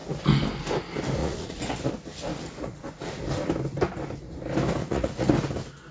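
Someone sitting down and shifting in a leather gaming chair: clothing rustling, the chair's padding and frame creaking and knocking, with breathing, in uneven bursts.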